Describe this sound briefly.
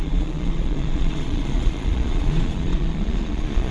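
2007 BMW 335i's N54 twin-turbo inline-six heard from inside the cabin on track, its engine note rising and falling repeatedly, with a few sharp climbs in pitch. Heavy wind and road rumble run underneath.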